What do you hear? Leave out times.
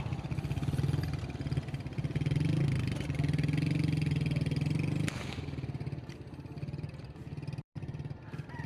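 A small engine running close by.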